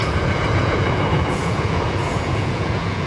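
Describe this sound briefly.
Freight train wagons rolling steadily past on the mainline.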